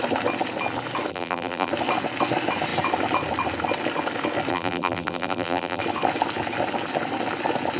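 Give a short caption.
Steady bubbling, crackling noise, like something boiling or sizzling.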